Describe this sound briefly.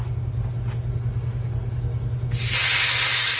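Plasma cutter cutting into the cast-iron centre section of a Super Duty Dana 60 axle housing: a steady hum.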